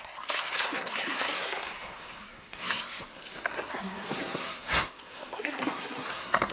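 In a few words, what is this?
kayak paddle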